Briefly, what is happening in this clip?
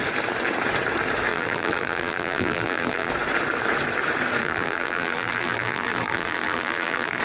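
Pea, carrot and turkey stew simmering uncovered in a frying pan on the hob: a steady soft bubbling and sizzling with fine crackles.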